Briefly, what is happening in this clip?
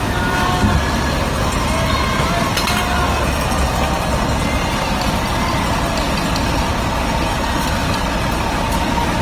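Fire engine's diesel engine running steadily while it pumps water into the connected hoses.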